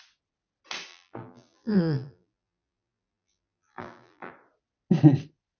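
Tarot cards handled on a wooden table: a few short taps and slides as one card is drawn from the deck and laid down. A short vocal sound falling in pitch comes about two seconds in, and a brief voiced sound comes near the end. The sound drops to dead silence between these, as on a noise-suppressed video call.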